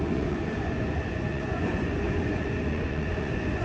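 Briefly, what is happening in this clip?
Interior running sound of a Yokohama Blue Line 3000R subway car: steady rumble of the wheels on the rails, with the high whine of its Mitsubishi IGBT-VVVF traction inverter and motors.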